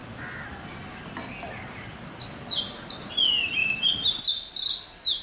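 Oriental magpie-robin singing: a quick run of loud, clear whistled notes, many sliding down in pitch, beginning about halfway through over faint background hiss.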